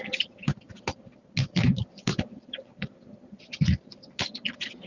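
Trading cards being handled and separated by hand: a faint, irregular run of light clicks and taps.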